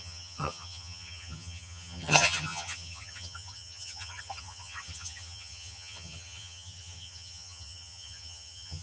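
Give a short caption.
Steady chorus of night insects, with scattered knocks and thumps from work in a wooden canoe.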